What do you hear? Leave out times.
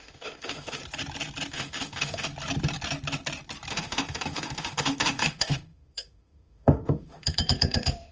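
Wire balloon whisk beating a thin liquid batter in a glass bowl.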